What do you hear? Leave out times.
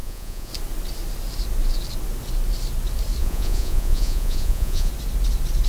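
Fine watercolor brush stroking and dabbing on embossed watercolor paper: faint, irregular soft scratches, over a low steady hum.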